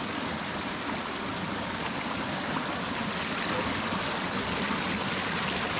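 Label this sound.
stream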